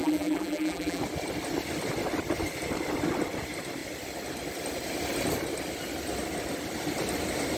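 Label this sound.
freight train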